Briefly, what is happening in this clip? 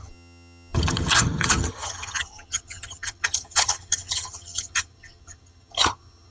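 Fingers pressing into and pulling at sticky slime and soft foam clay, giving irregular crackling clicks and crunches with brief quiet gaps.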